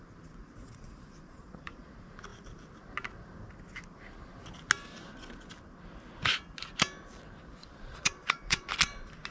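Small metal parts of a Ruger LCP Max pistol clicking and scraping as they are handled and fitted together by hand. The clicks are scattered at first, then come in a cluster with a short metallic ring a little past halfway, and in a quick run of several sharp clicks near the end.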